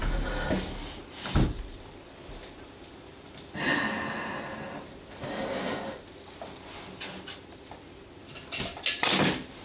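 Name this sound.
door handle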